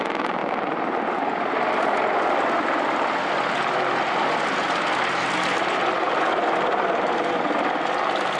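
AgustaWestland Apache AH1 attack helicopter in flight while manoeuvring, its rotor and twin turboshaft engines making a loud, steady noise.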